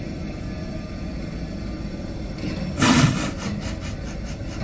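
Robot vacuum cleaner running with a steady motor hum, and a sudden loud burst of noise about three seconds in, as the cat riding it tumbles onto the floor.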